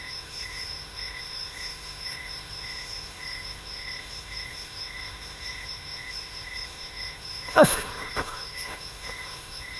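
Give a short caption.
Night insects calling steadily in even, pulsing chirps at two different pitches.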